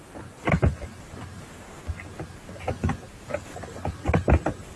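Scattered clicks and taps from a computer keyboard, a few keystrokes at a time with short pauses between, with a cluster near the end.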